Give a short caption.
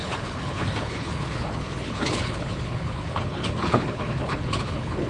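Steady low diesel drone of a truck driving slowly up the ramp onto a roll-on/roll-off ferry's car deck, with distant voices calling now and then and a few sharp knocks.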